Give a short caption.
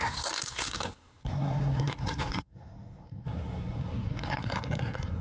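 Car tyre rolling over and crushing small plastic toys and objects on pavement: separate bursts of crunching and cracking plastic, with the car's low, steady engine hum in between. The sounds start and stop abruptly from clip to clip.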